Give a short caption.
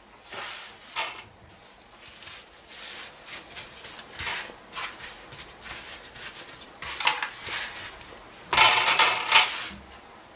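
Wet coarse rock salt crunching and scraping as hands press and pack it in handfuls over a whole chicken on a metal baking tray. It comes in several separate scratchy bursts.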